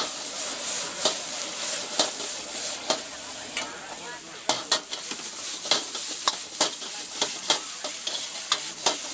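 Metal wok ladle clanking and scraping against a wok, with sharp knocks about every half second to a second, while rice noodles sizzle steadily as they are stir-fried.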